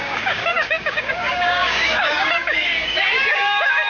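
Several excited women's voices talking and calling out over one another, with a low street rumble underneath that stops about three seconds in.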